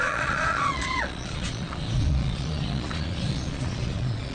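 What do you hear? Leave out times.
A rooster crowing: the crow is already under way, holds its note.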